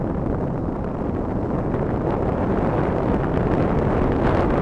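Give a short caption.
Steady, loud wind buffeting on an action-camera microphone while riding a Yamaha Byson motorcycle, with the engine running underneath.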